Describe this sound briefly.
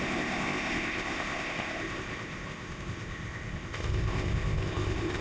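Go-kart engine heard from on board, revving up through the gears on the straights and dropping back as the kart slows for corners, over and over for several laps' worth of bends.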